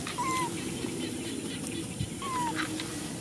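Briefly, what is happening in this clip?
Baby macaque giving three short, high coo calls, each a brief squeak that dips slightly in pitch.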